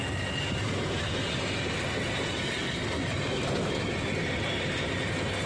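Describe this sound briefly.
Motorcycle engine running steadily with road noise, heard from inside the steel sidecar of a moving tricycle.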